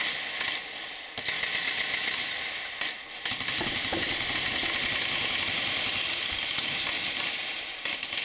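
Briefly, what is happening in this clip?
Many machine guns on the firing line shooting at once in long sustained bursts, a dense rapid stream of shots.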